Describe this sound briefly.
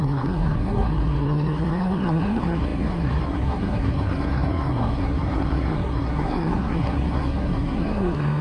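ATV engine running under way on a trail.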